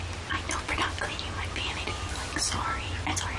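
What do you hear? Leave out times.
Hushed whispering between two people, short breathy hisses with no voiced tone, over a steady low hum.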